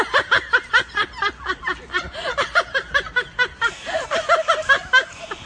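People laughing and giggling, quick repeated pitched 'ha' sounds several times a second, in more than one voice.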